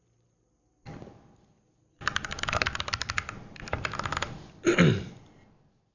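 Typing on a computer keyboard: a quick run of keystrokes, after a single thump about half a second in. A short sound gliding down in pitch follows near the end.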